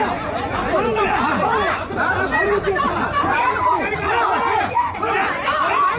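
Several people talking loudly over one another, their voices overlapping without a break.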